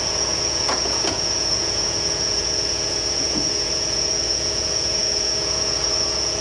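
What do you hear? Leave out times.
A compressed-air blow gun hisses loudly in uneven blasts as it blows dust out of an Isuzu D-Max's dusty air filter element.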